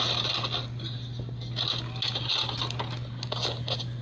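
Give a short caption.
Irregular bursts of clicking, scraping and rustling from objects being handled close to the microphone, over a steady low electrical hum.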